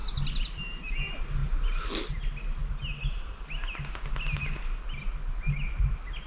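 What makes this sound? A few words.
bird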